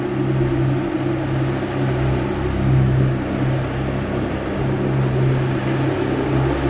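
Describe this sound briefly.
Strong wind blowing, a steady low hum and howl under a rushing hiss.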